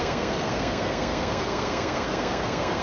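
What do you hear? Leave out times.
Ocean surf breaking and washing over a rocky shoreline: a steady, even rushing.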